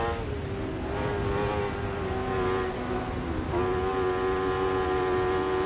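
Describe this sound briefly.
Dwarf race car's motorcycle-derived engine at racing speed, heard on board.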